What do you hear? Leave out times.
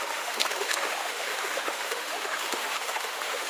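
Water in a nano reef aquarium trickling steadily, a constant rushing hiss of circulating water.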